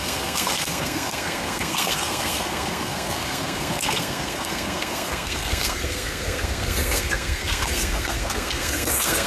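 Steady trickle of running water, with scattered light clicks and rustles. A low rumble comes in about five and a half seconds in.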